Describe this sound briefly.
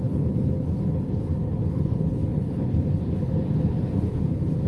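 Airbus A320-200 cabin noise in flight: the steady low roar of engines and airflow heard from inside the cabin, with a faint steady hum.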